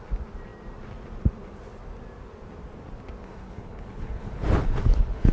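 Honeybees buzzing steadily around an open hive frame, a colony of European honeybees. There is a single sharp knock about a second in, and louder bumps and rustling near the end.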